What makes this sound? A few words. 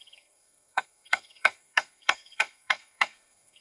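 wood knocking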